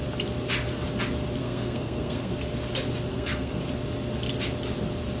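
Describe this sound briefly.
Close-up eating sounds: wet chewing and lip-smacking clicks, a dozen or so short ones at uneven intervals, from a person eating soft macaroni and cheese, over a steady low hum.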